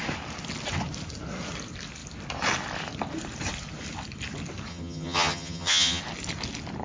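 Instant ramen noodles being stirred in a thick sauce, with soft wet squishing and a few short knocks of the utensil against the pot, the sharpest about five and a half seconds in.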